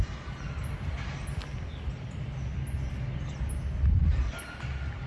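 Outdoor microphone noise while walking across a lawn: a steady low rumble of wind and handling, with two louder bumps, one at the very start and one about three and a half seconds in. Faint bird chirps sound in the background.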